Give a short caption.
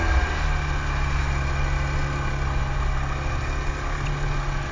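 Outboard motor of a small inflatable boat running under way.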